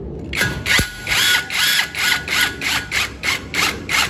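Cordless impact driver run in about ten short bursts, driving a screw to fix a brake fluid reservoir to a steel frame tube, with a sharp click about a second in.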